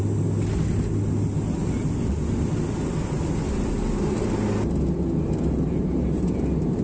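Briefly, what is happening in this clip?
Cabin noise of a turboprop airliner landing: the engines and propellers drone steadily as it comes in over the runway and rolls out.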